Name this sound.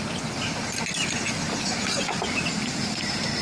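rooster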